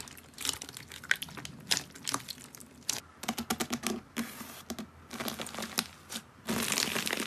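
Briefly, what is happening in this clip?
Hands pressing, squeezing and stretching slime, making dense crackling pops and sticky squelches.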